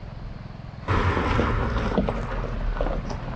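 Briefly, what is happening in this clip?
A car moving slowly over a rough gravel track.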